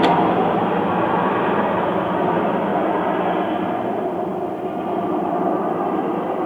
Durweston, Dorset, UK - Chinook passover from Blandford camp.
Blandford Forum, Dorset, UK, April 2012